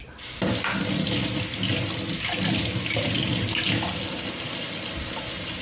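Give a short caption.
A few light taps.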